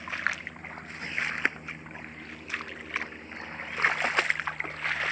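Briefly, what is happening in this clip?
Footsteps wading through shallow floodwater and wet grass: irregular splashing and sloshing steps.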